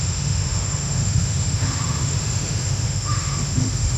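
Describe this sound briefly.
Outdoor ambience: a steady low rumble with a constant thin high-pitched hum over it, and no clear event standing out.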